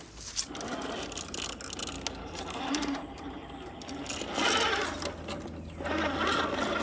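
Electric motor and geared drivetrain of an RC rock crawler whirring as the truck crawls slowly up a rock step, swelling twice in the second half as throttle is applied.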